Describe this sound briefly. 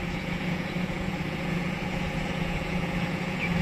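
Steady low machinery hum.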